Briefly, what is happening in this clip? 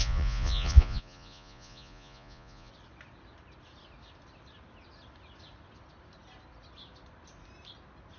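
A glass storm door being opened and handled, clattering and clicking.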